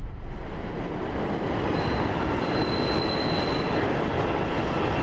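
Chicago L elevated train running along its steel elevated track, a dense steady rumble of wheels on rail with a thin high wheel squeal from about two to four seconds in.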